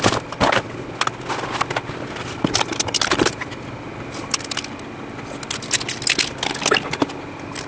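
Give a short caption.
Irregular small clicks, taps and short scratchy tearing sounds of adhesive tape being pulled and torn from a desk tape dispenser, and of guide strips and a circuit board being handled and set down on a countertop.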